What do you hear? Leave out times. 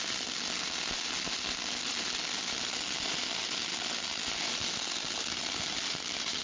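TNT Ice Breaker ground fountain fireworks spraying crackling sparks.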